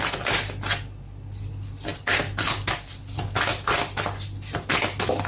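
A deck of cards shuffled by hand: an irregular run of soft riffling and clicking, with a steady low hum underneath.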